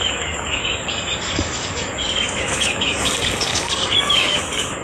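Small birds chirping in short, high calls, most of them in the second half.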